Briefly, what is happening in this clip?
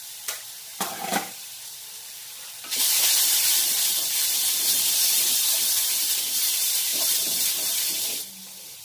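Spices and paste frying in a kadhai.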